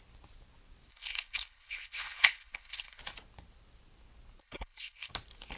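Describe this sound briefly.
A paper CD booklet being leafed through and handled close to the microphone: repeated short, irregular rustles and crackles of its pages turning.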